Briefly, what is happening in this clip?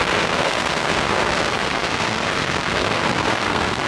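Wind rushing over the onboard microphone of an EasyStar foam FPV plane gliding in a steep dive with its motor off.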